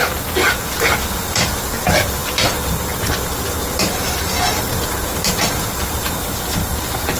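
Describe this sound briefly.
A spoon stirring thick curry sauce and spinach in a hot metal frying pan: scattered sharp clicks and scrapes of the spoon against the pan over a steady low sizzle.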